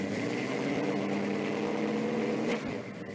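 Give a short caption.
A loud engine running.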